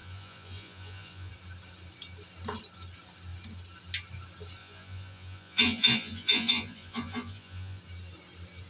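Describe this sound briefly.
A spoon stirring beef in tomato sauce in an aluminium pot, scraping and clinking against the pot sides.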